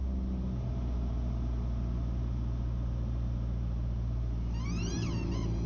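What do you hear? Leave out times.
Single-engine light aircraft's piston engine and propeller droning, heard inside the cabin during aerobatic manoeuvres.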